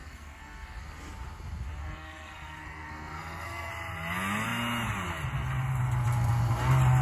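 Polaris 550 fan-cooled two-stroke snowmobile engine running and growing louder as the sled comes closer; it revs up and back down about four to five seconds in, then holds a steady note.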